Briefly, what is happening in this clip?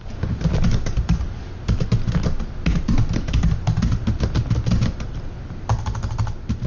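Typing on a laptop keyboard.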